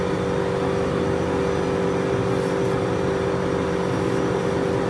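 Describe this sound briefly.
A steady machine hum.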